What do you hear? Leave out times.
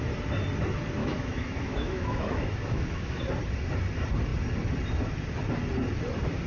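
Running sound inside a Kotoden 1300 series electric train car, a former Keikyu 1000 series car: a steady rumble of the wheels on the rails.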